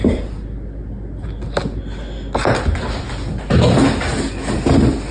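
Cardboard box and packaging being handled: a few light taps, one sharp knock about two and a half seconds in, then rustling as a plastic-wrapped item is drawn out of the box.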